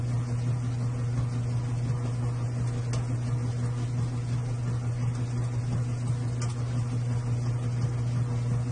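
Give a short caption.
Washing machine running with a steady low hum.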